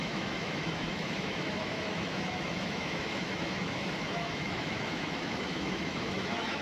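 Dough-sheeting roller machine and conveyor belt running, a steady mechanical noise with a thin high whine held throughout.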